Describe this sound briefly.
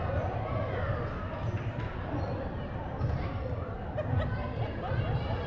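Chatter of many voices in a large gym during a break in play, with a basketball bouncing now and then on the hardwood floor.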